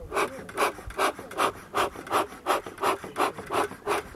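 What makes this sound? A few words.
smoker bellows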